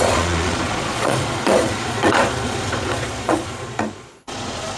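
Wooden spatula stirring sliced onions and tomatoes frying in oil in a nonstick kadai: a soft sizzle with several scrapes and knocks of the spatula against the pan. The sound drops out briefly about four seconds in.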